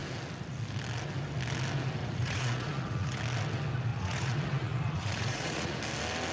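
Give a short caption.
Engines of several compact demolition derby cars running hard and revving, their pitch rising and falling again and again as the cars push and ram each other.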